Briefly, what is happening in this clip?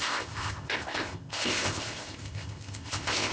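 Small screws and hardware being picked through by hand on a workbench: irregular clicks, light rattling and rustling.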